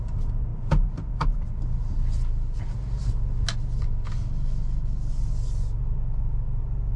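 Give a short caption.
Toyota Fortuner's 2.7-litre naturally aspirated petrol four-cylinder and road noise while driving: a steady low rumble, with a few brief sharp knocks from the car going over the road.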